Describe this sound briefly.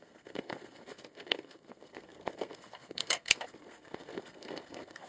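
Insulated electrical wires being bent and routed by hand inside a plastic distribution board: irregular rustling and crinkling with scattered sharp clicks and taps.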